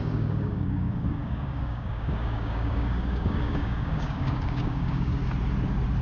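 GMC Sierra's 5.3-litre V8 running through a new Carven TR muffler with a steady low rumble as the truck rolls slowly up and pulls alongside.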